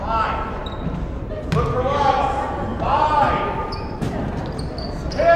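Basketball game in an echoing gym: short shouted calls from voices on and around the court, and a few sharp knocks of a basketball on the hardwood floor.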